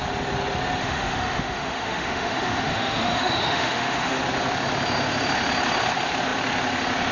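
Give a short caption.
Fire apparatus responding, with its engine running.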